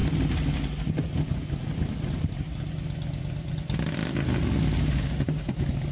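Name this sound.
motorcycle engine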